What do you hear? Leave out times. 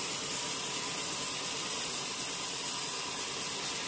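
Band sawmill cutting lengthwise through a wet teak log: a steady, loud saw-and-motor noise with a strong hiss.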